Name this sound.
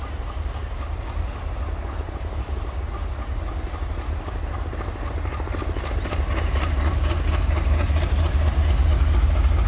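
diesel locomotive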